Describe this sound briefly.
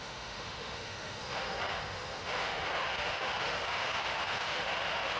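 Chesapeake & Ohio 2716, a 2-8-4 steam locomotive, letting off a loud hiss of steam.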